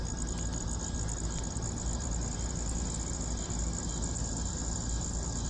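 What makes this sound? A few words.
insects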